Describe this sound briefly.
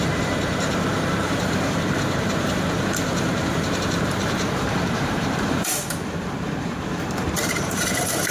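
Ahuja 4040-S cassette deck's tape transport whirring steadily as it winds the cassette, with sharp clicks of its piano-key transport buttons.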